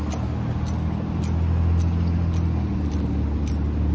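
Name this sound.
vehicle engine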